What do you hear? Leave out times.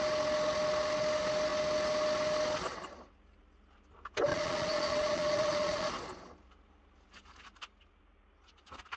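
Old metal lathe running with a steady whine while a tool cuts a bronze bushing.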